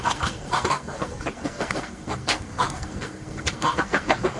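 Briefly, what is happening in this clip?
Hens clucking softly, mixed with the light scrapes and taps of a spoon working porridge against a mesh sieve.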